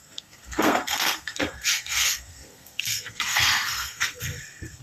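Plastic snack packet crinkling: short scattered rustles and crackles, several in the space of a few seconds.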